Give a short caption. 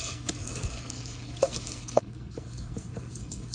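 Cooked white rice tipped from a pot into a stainless pot of pesto liquid.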